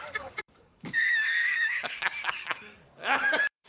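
People chattering and laughing, with a high, wavering held note and a few sharp clicks. Near the end it cuts to loud TV static hiss with a steady beep, a colour-bars glitch transition effect.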